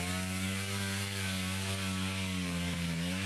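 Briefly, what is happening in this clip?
Enduro dirt bike engine revving hard and held at high revs.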